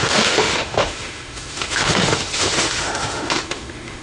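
Newspaper rustling and crackling as it is pulled out of a cardboard box and unfolded by hand, in two spells of handling.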